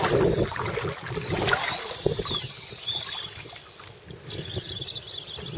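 Shallow water sloshing with wind noise, then, about four and a half seconds in, a fishing reel's drag starts a fast, high buzz as a hooked fish pulls line off the reel.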